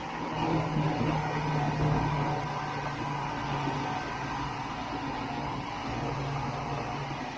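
Snowmobile engine running at a steady cruise, heard from aboard the moving sled, its tone holding nearly even throughout.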